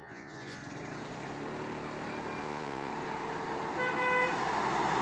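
A road vehicle approaching, growing steadily louder, with a short horn toot about three and a half seconds in.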